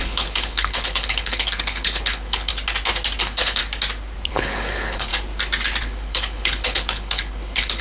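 Typing on a computer keyboard: a quick, irregular run of key clicks, with a brief pause about halfway through.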